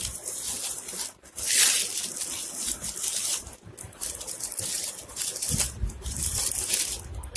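Crinkly cellophane and foil wrapper being unwrapped by hand, crackling and rustling in repeated bursts, loudest about one and a half seconds in.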